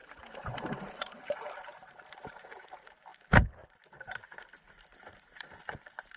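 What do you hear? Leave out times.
Underwater sound recorded on a reef.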